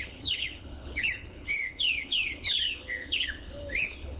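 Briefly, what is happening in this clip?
A caged songbird singing continuously.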